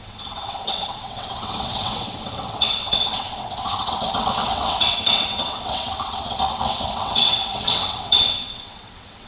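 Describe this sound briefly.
Jointed wooden leg linkage of a walking furniture piece creaking and squeaking as it steps, with scattered clicks from its pin joints; the noise swells and fades with each stride.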